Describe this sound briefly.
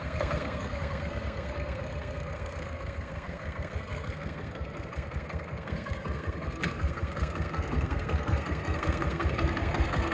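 Single-cylinder diesel engine of a two-wheel power tiller starting: a few light clicks.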